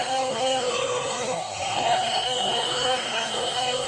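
Large two-stroke chainsaw running at full throttle while rip-cutting a log lengthwise along the grain. Its pitch dips briefly about one and a half seconds in as the chain bogs under load, then climbs back.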